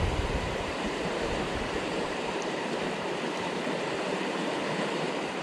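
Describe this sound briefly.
River water rushing steadily over rock-bar rapids.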